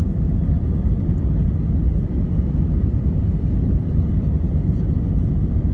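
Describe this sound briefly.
Airbus A320 jet engines and cabin noise heard from a window seat inside the cabin.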